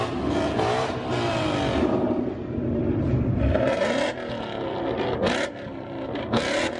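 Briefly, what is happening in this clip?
Ford Mustang engines revving hard through loud exhausts, pitch rising and falling, with many sharp exhaust pops and bangs.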